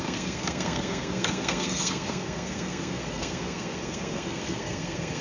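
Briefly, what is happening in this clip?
Water running from a tap into a large steel pot of hot spiced tomato masala, a steady rushing with scattered clicks, over a steady low hum.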